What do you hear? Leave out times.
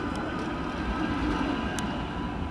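A Ghent PCC tram running past at close range, its steel wheels rumbling on the cobbled street's rails.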